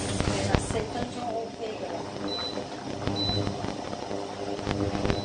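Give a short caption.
Kitchen sounds around cookware on an induction hob: a steady hum under a few sharp clanks of metal pans and lids.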